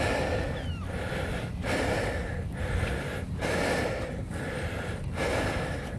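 A person breathing hard close to the microphone, with quick, even breaths in and out, each lasting just under a second.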